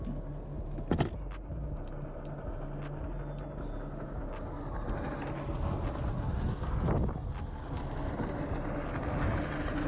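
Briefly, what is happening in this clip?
Motorboat engine running steadily out on the lake, a held low hum under wind and water noise.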